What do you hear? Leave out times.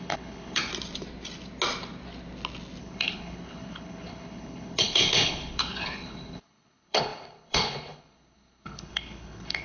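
Mustard seeds spluttering in hot oil in a stone kadai for tempering.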